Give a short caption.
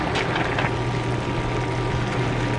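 Shrimp and chives sizzling in oil in a frying pan, with a pot of bean sprouts boiling alongside: a steady hiss with scattered light clicks and taps of a wooden spoon.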